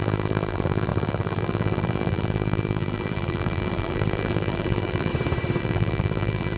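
Helicopter in flight, heard from inside the cabin with the door open: a rapid, even chopping of the rotor with a steady whine over it.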